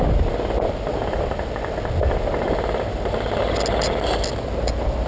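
Footsteps and rustling through grass and undergrowth, with scattered clicks and one sharp click about half a second in.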